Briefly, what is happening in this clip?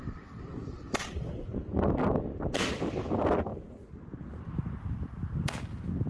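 Airbomb fireworks going off.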